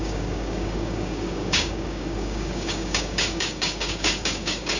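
A quick run of sharp knocks, roughly three to four a second, after a single click, as a cut sheet and a stone block are handled on a CO2 laser cutter's slatted metal bed. A steady machine hum runs underneath.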